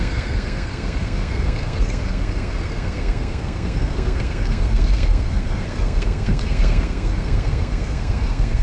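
Steady wash of fast river current running past a drift boat, with a low rumble underneath and a few faint clicks about halfway through.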